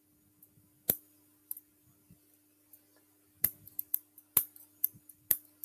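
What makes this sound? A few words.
clicks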